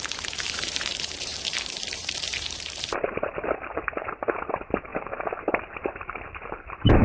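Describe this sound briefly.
Water pouring and splattering off a table onto the ground.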